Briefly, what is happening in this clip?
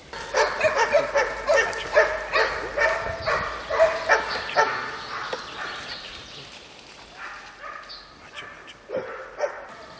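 Hunting dogs baying and yelping in pursuit, giving tongue as they drive a wild boar through the undergrowth.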